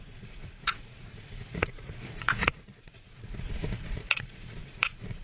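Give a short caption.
Mountain bike ridden fast down a rough dirt trail: wind rumbling steadily on the microphone, tyres running over dirt and dry leaves, and frequent sharp clacks and rattles from the bike as it hits bumps.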